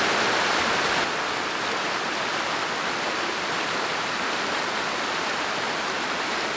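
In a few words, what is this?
stream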